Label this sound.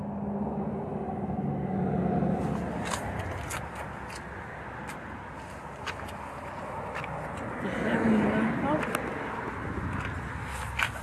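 car engine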